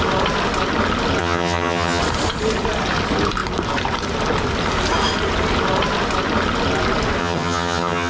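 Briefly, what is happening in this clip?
Hot oil bubbling steadily and crackling with many small spits around a whole pig's head deep-frying in a steel pot.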